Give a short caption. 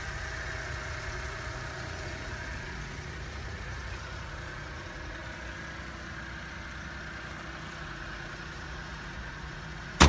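Mitsubishi Minicab kei truck's engine idling steadily.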